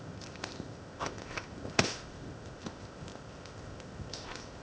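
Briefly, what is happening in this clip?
Wood logs burning in a fireplace, crackling.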